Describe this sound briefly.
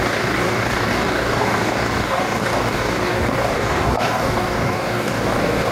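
Fiat Toro pickup's engine running steadily as it climbs slowly up a dirt track, with a few small clicks and crunches.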